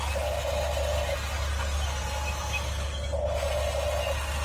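Electric gear motors of a radio-controlled toy excavator whirring in runs of about a second, twice, over a steady low hum.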